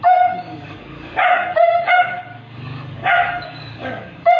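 A small dog yapping: about six short, high-pitched barks, roughly one a second.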